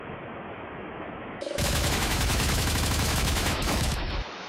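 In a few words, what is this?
gunfire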